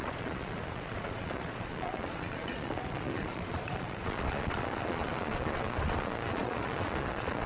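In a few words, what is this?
rain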